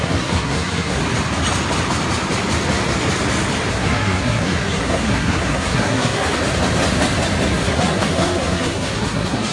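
CN freight train's tank cars and boxcar rolling past close by: a loud, steady rumble of steel wheels on the rails, with repeated clicks of the wheels crossing rail joints.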